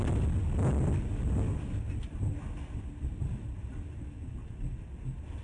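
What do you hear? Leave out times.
Tornado winds buffeting a freight locomotive's cab.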